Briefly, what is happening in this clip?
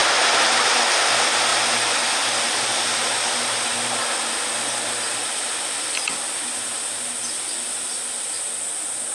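Citilink ATR 72 twin-turboprop airliner holding on the runway with engines and propellers running in a steady droning hum.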